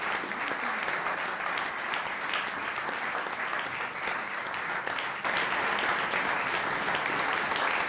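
A large audience applauding steadily, many hands clapping at once, a little louder from about five seconds in.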